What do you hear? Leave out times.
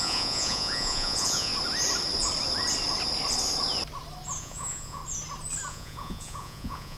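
Field recording of Central American forest birds, many calling and chirping over a steady high-pitched drone.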